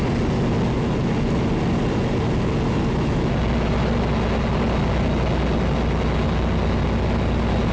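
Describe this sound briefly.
Naval ship's engines running steadily at slow astern during a harbour mooring manoeuvre, heard on deck as a loud, even low drone.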